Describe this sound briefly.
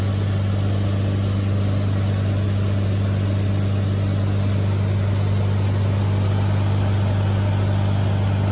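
A Jabiru J160 light aircraft's engine and propeller droning steadily in flight, heard from inside the cabin as a low, even hum.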